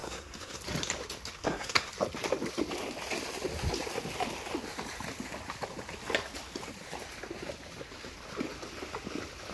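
Horses walking on a gravelly creek bed: irregular hoof clops and crunches on the stones as they pass and wade into the shallow water.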